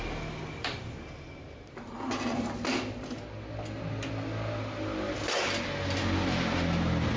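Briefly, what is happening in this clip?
Scattered metal clanks, clicks and knocks from handling a manual steel-rule die bending machine: its lever worked and its metal parts and tool case moved.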